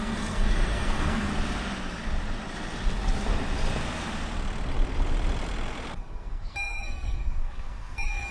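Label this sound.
level crossing traffic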